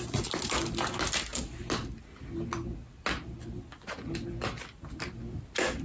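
Fingers picking at the packaging of a small cardboard box, making scattered crinkles and short clicks, with a sharp click at the start and another near the end.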